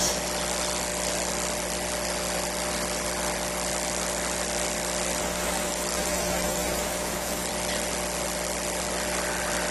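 Steady electrical mains hum with a faint hiss underneath, the room tone of the microphone and recording system, unchanging throughout.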